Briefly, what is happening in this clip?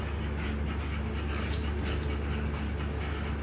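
American Bully dogs panting in quick, rhythmic breaths as they wrestle in play, over a steady low hum.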